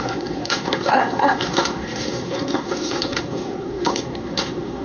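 Plastic packaging crinkling and rustling faintly as frozen shrimp are handled and their tail shells pulled off, with a few sharper rustles in the first second and a half, then only small scattered ticks.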